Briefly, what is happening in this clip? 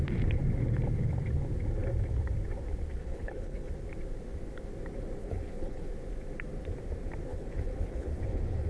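Underwater sound from a hydrophone in a shallow reedy pond: a steady low rumble from wind-blown reeds and water moving against the hydrophone and its cable, with scattered faint clicks. No sound from the frog spawn itself comes through.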